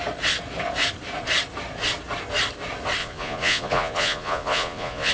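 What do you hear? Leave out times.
Sewer inspection camera's push cable being fed along a 4-inch sewer line.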